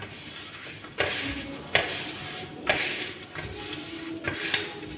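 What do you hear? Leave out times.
A hand kneading a sticky petha-and-coconut sweet mixture around a steel plate: soft scraping and pressing, with several short knocks and clinks against the metal plate.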